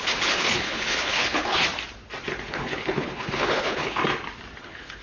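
Tissue paper and packaging rustling and crinkling as items are taken out of a cardboard subscription box, busiest in the first two seconds and fainter after.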